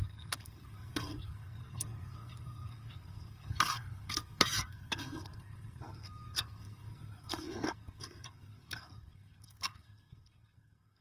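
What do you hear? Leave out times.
Metal spatula clinking and scraping against an aluminium wok while cooked banana flower is stirred and ladled out, many short sharp clinks at irregular intervals, over a steady low rumble.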